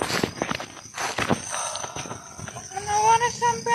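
Scattered clicks and rustles of movement on the ground, then, near the end, a person's voice in drawn-out, even-pitched tones.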